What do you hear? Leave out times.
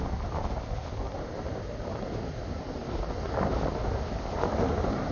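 Wind buffeting the microphone in gusts over the steady wash of surf breaking on the beach.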